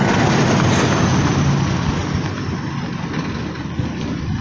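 A road vehicle going past, loudest at first and fading away over the next few seconds.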